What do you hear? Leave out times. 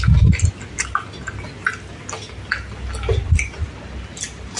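Close-up eating of crispy fried tofu meatballs with rice: wet chewing with many short crunchy clicks and crackles.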